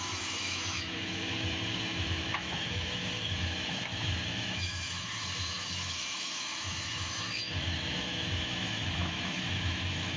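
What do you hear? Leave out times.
Electric table saw running steadily, its circular blade cutting wooden boards fed by hand along the fence.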